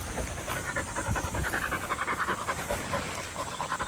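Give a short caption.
Yellow Labrador Retriever puppy panting faintly and rapidly, hot and winded from frisbee practice.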